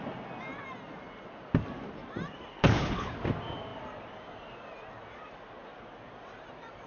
Zürich, Bellevue, Schweiz - Böllerschüsse
Die Zünfte treffen bei dem Sechseläuteplatz ein. Volk, Böllerschüsse.
Sechseläuten ist ein Feuerbrauch und Frühlingsfest in Zürich, das jährlich Mitte oder Ende April stattfindet. Im Mittelpunkt des Feuerbrauchs steht der Böögg, ein mit Holzwolle und Knallkörpern gefüllter künstlicher Schneemann, der den Winter symbolisiert.
Zürich, Switzerland, 18 April